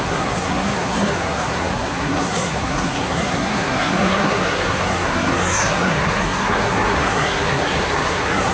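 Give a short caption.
Scattered short, high bird chirps.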